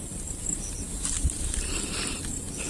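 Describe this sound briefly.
Insects chirring in a steady high chorus by a rural pond.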